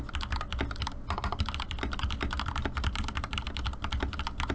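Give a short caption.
Steady, fast typing on a 60% custom mechanical keyboard with lubed Gateron Yellow linear switches, an aluminium plate, a transparent plastic case and PBT keycaps: a continuous run of keystroke clacks.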